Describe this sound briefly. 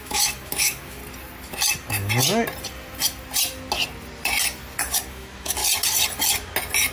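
A metal spoon stirring and scraping dry ground spices around a stainless steel bowl: a quick, irregular run of clinks and scrapes against the metal.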